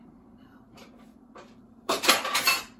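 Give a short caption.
Kitchen clatter of dishes and cutlery being handled.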